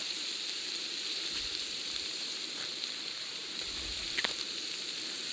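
Meat and onion frying in oil in a large plow-disc pan, a steady sizzling hiss. Two sharp clicks come a little after three and a half seconds in and again near the end.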